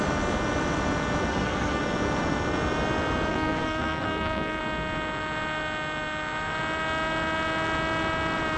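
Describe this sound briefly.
Popwing foam flying wing's electric motor and propeller whining steadily over rushing wind, heard from the onboard camera.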